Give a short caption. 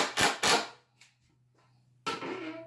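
Cordless impact driver given short trigger pulls: two quick runs of four sharp hammering bursts.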